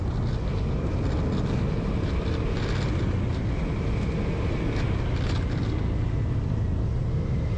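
A motorcycle being ridden, its engine running steadily under a constant low rushing noise.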